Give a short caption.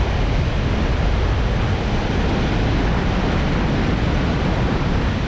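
Steady road and traffic noise from a car driving on city streets: a constant low rumble of tyres and engine with a hiss of passing traffic.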